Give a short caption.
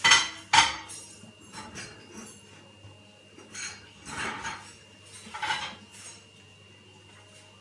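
Kitchen clatter.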